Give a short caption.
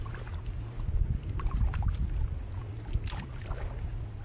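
Shallow lake water lapping and splashing around a wading angler as a big trout is held in the water, with low wind rumble on the microphone. A few short clicks and knocks from handling.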